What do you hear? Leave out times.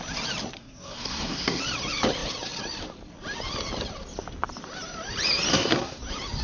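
Radio-controlled scale rock crawler working over rocks: a faint high motor whine under its drivetrain grinding, with tyres and chassis scraping and knocking on stone.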